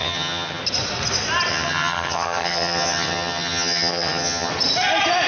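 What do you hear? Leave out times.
Indoor basketball game sounds echoing in a large gym: a basketball bouncing on the hardwood floor, sneakers squeaking, and players' voices calling out.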